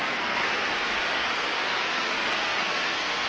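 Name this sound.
static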